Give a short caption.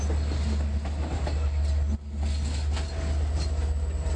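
Bilevel commuter train passing close by, a heavy low rumble with wheel clatter on the rails.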